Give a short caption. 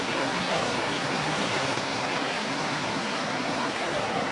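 Ocean surf breaking, a steady, even wash of noise.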